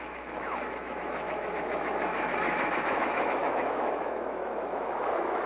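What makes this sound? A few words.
engine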